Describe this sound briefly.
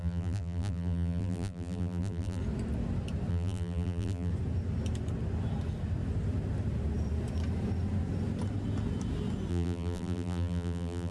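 Steady rumble of road traffic, with scattered light clinks of a metal spoon and fork against a bowl.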